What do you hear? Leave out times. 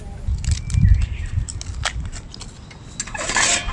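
Metal clinks and knocks from a steel charcoal chimney starter and its metal base being handled and set down, with charcoal lumps shifting inside.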